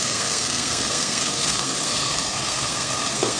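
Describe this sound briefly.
Food sizzling steadily in hot oil in a pan, with a few light clicks of a utensil.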